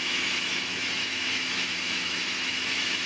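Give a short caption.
Underground downhole drill rig running while it drills into rock, a loud, steady machine noise heard from inside the operator's cab.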